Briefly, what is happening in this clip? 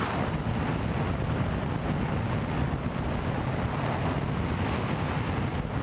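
Rushing airflow over the onboard camera of a Sky Surfer RC foam glider, gliding with its motor off: loud, steady wind noise with no motor tone.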